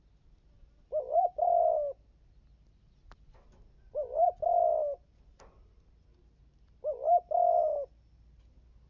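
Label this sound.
dove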